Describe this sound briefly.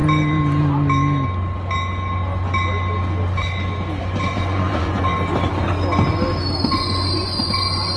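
ACE passenger train of bilevel coaches rolling slowly along the platform as it comes in to stop, over a steady low rumble, with a bell ringing repeatedly.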